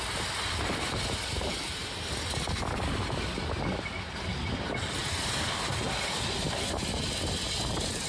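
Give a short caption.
Open-top Blackpool Boat tram 227 running on the tramway, heard from on board.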